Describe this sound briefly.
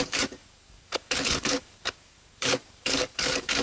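Typewriter keystrokes in quick runs of clicks, broken by short pauses, each run matching a line of credit text being typed out.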